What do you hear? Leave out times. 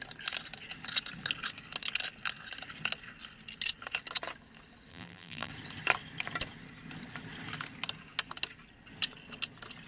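Dishwashing at a stainless steel sink: a metal pot and dishes clink and knock against the sink with the tap running.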